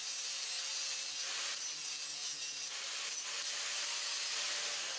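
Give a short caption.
Angle grinder cutting into a steel hinge barrel clamped in a vise: the motor's whine is steady while the cutting noise rises and dips as the disc bites.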